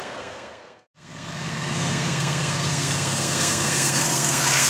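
A passenger train's cars rolling past fade out about a second in. After a cut, diesel locomotives pulling a freight train run underneath with a loud, steady, low engine drone.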